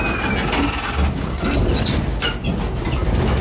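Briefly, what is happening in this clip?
Young Harzer Roller canaries bathing: wings fluttering and splashing in the water.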